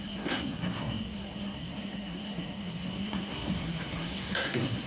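Restored Harvey & Co. double-acting beam winding engine, a 27-inch-cylinder steam engine, running with a steady low mechanical drone and a background hiss of steam. Two short hissing surges come through, one about half a second in and one near the end.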